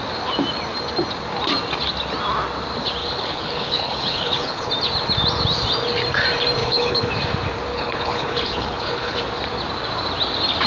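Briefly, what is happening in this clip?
Birds chirping over a steady high-pitched trill, with a few knocks of footsteps on wooden boardwalk planks.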